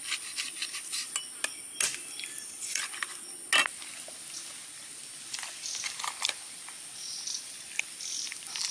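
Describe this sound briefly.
Kitchen knife cutting through a raw whole chicken on a wooden cutting board, with soft cutting and tearing sounds.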